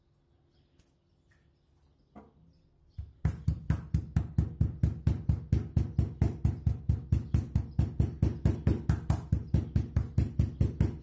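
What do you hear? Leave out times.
Metal meat mallet pounding chicken fillets flat on a plastic cutting board.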